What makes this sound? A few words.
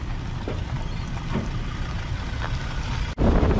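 motorboat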